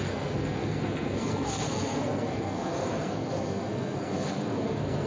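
Steady low rumble and hiss of room background noise, with no distinct events.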